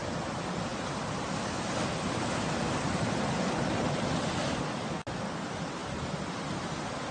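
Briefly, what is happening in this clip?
Sea waves breaking and washing up the shore.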